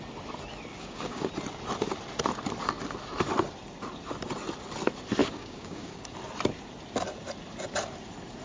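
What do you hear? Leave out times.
Unboxing handling: bubble wrap crinkling and a cardboard box being moved.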